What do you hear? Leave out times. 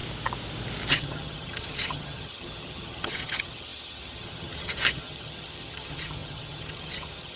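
Hands scooping sticky cooked sushi rice out of a plastic container and squeezing it into a ball: scattered crunching, crackling clicks.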